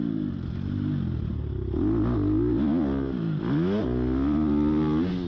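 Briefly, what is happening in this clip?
Motocross dirt bike engine being ridden hard, revving up and backing off over and over.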